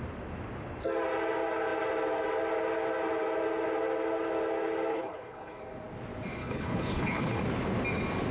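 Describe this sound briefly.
Air horn of an approaching CSX EMD GP40-2 road-switcher.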